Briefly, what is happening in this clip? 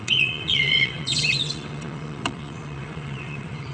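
American robin singing: short phrases delivered in clusters separated by pauses.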